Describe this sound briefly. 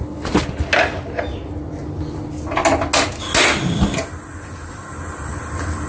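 A few light clicks and knocks of a stainless steel pot being handled on a gas stove.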